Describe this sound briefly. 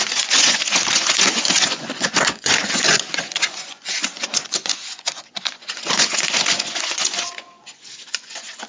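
Aluminium foil wrapped round a burrito, crinkling and crackling as it is opened and handled by hand.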